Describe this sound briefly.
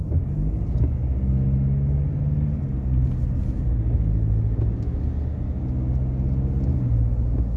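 Ford Ranger Wildtrak pickup on the move, its engine and road rumble running together.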